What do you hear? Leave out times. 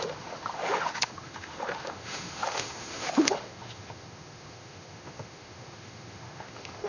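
Water sloshing and splashing in short bursts, the sound of a person wading up a shallow rocky river.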